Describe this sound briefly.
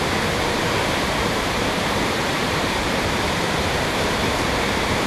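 A steady, even rushing hiss at constant level.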